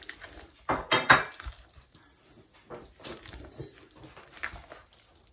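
Thick fruit cake batter being stirred with a silicone spatula in a stainless steel mixing bowl, with scattered clinks and knocks of pots and utensils. The loudest are two sharp knocks about half a second in.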